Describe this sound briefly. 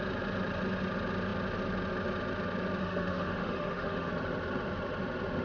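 Triumph Sprint motorcycle's three-cylinder engine running at steady, moderate revs on the move, heard from a camera on the bike.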